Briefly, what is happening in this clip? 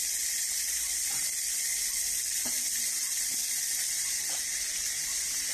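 Water running steadily from taps into a concrete trough as hands are washed under them.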